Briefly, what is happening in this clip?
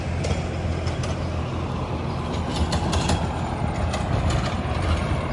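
Mahindra 605S tractor's engine running steadily under load while driving a rotavator through the soil.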